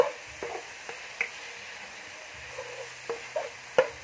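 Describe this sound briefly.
Minced pork and garlic sizzling steadily in a hot wok, with scattered scrapes and taps of a metal ladle against the pan.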